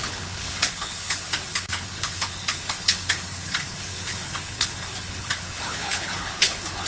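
Metal spatula scraping and clanking against a wok while fried rice is stir-fried, in quick irregular strikes, over sizzling and a steady low hum.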